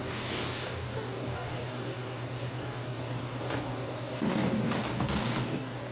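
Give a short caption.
Walk-in cooler's refrigeration unit humming steadily while bagged salad greens in plastic are handled: plastic bags rustle and a plastic tote knocks.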